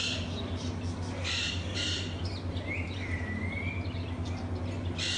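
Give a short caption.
Captive parakeets squawking harshly, several separate calls spread out.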